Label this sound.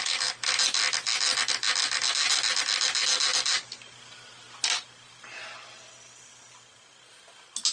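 hacksaw blade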